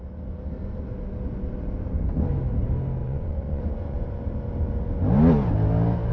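Yamaha MT-07's 689 cc parallel-twin engine running through an Akrapovic full exhaust system, fading in at the start. The revs swing briefly about two seconds in and rise and drop back sharply about five seconds in.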